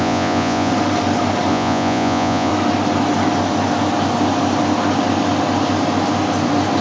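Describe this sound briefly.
Steady machine hum over an even hiss, with a constant mid-pitched tone that does not change.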